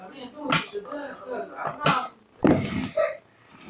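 Metal clasps of a suitcase-style watercolour paint case being snapped open: three sharp clicks, the last and loudest near the end.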